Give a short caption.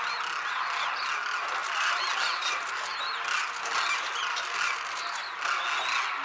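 A large flock of demoiselle cranes calling together: a dense, continuous chorus of many overlapping short calls.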